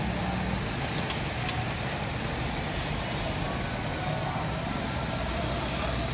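Steady low rumble of street traffic and engines.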